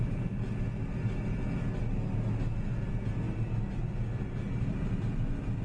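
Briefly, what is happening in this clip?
John Deere 9650 STS combine running steadily while harvesting canola, heard from inside the cab.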